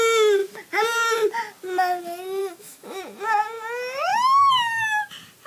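A baby's high-pitched vocalizing: a string of about five drawn-out calls, the last and longest sweeping up in pitch and falling again near the end. The baby is smiling, so these are playful calls rather than crying.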